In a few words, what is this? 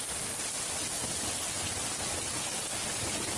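hail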